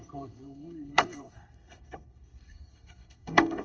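Wooden stakes knocking together as they are picked up from a pile of lumber, with one sharp knock about a second in. Near the end there is a louder short call, the loudest thing heard.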